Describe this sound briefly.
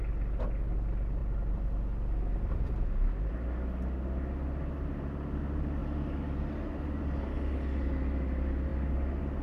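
Car engine and road noise heard from inside the cabin while driving.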